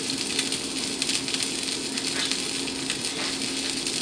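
A small bluegill fillet frying in olive oil in a nonstick pan: a steady, quiet sizzle with many fine crackles as it browns, nearly done. A low steady hum sits underneath.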